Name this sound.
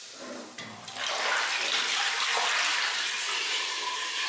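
tap water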